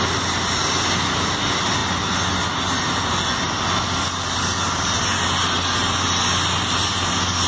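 Steady low machine hum under an even rushing noise, with no change in level and no distinct events.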